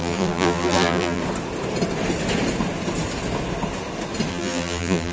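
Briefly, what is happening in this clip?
Freight train wagons rolling past, wheels clacking in repeated sets over the rail joints above a steady rumble.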